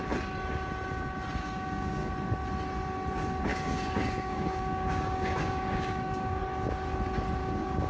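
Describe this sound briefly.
Passenger coach wheels rolling and clattering over the rail joints while a train horn sounds two long steady blasts.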